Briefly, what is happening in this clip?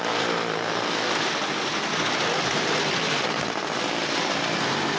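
Motorcycle engine running hard as it circles the wall of a wooden well-of-death drum.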